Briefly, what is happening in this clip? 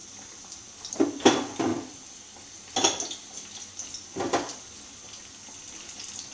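Gram-flour-battered jackfruit bulbs deep-frying in hot oil, a steady crackling sizzle.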